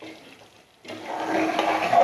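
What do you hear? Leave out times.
A steel ladle stirring thick wheat halwa in an aluminium pan, the metal scraping and churning against the pan.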